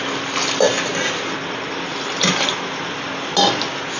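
Water poured from a steel tumbler into a stainless steel bowl of roasted semolina and stirred in, with three sharp metallic clinks against the bowl, the first, about a second in, the loudest.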